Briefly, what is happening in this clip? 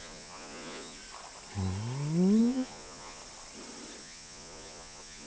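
Steady high-pitched insect chorus.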